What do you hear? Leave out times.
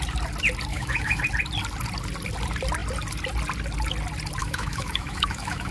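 Shallow creek water trickling and babbling over pebbles, a steady close crackle of small ripples with a low rumble underneath.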